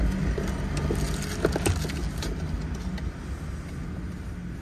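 Car engine idling steadily, heard from inside the cabin, with a few light clicks and rustles about one to two seconds in.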